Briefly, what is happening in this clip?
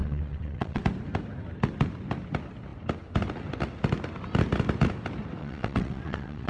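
Fireworks display going off.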